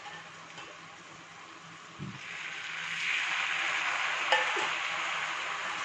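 Teriyaki sauce bubbling and sizzling around a pan-fried chicken piece in a non-stick frying pan. The sizzle swells about two seconds in and eases off toward the end, with a single sharp click midway.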